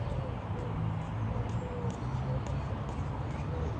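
Soft, irregular taps of a football being dribbled on artificial turf, faint over a low steady hum.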